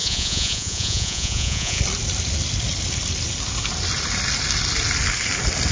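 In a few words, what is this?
water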